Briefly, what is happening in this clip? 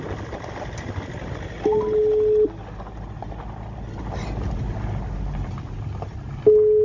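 Low engine and road rumble of a vehicle driving along a dirt track, heard from inside the cabin.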